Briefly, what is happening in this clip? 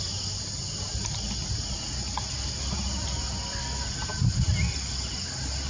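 Steady, high-pitched drone of forest insects.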